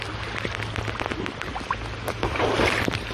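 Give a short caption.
Splashing and dripping in a shallow brook.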